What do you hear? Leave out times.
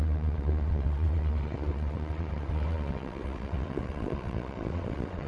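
Ford F250 Super Duty diesel pickup towing a fifth-wheel trailer, heard from the truck bed beside the hitch.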